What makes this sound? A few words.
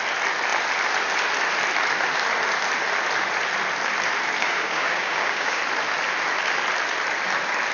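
audience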